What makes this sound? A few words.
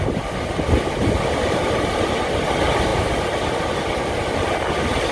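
ocean waves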